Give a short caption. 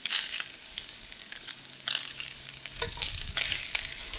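Fish meatballs sizzling in hot oil in a very hot cast-iron skillet, the sizzle flaring up in short bursts as they are set down and turned, with small clinks of metal tongs against the pan.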